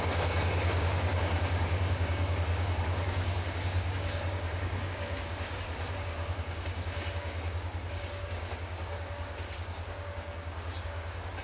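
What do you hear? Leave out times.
CFR class 65 'GM' diesel-electric locomotive hauling a passenger train past.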